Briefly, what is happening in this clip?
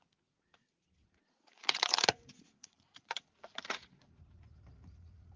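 Plastic toys cracking and crunching under a car tyre in four separate bursts, with a low rumble from the rolling car between them.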